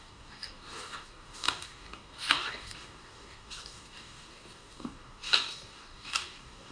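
A person biting into and chewing a rolled flatbread with fried sauce and scallion: soft, wet chewing with short, sharp mouth clicks, the loudest about two and a half and five and a half seconds in.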